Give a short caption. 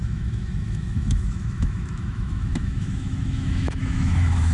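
Yamaha Ray ZR scooter engine idling with a steady low rumble.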